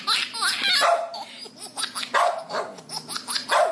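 A dog barking three times, about a second and a half apart, with a baby's squealing giggles in between.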